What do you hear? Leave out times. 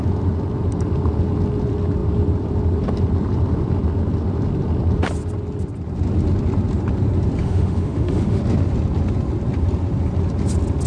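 Car driving over a rough dirt and gravel road, heard from inside the cabin: steady engine and tyre rumble, with a few sharp clicks or knocks.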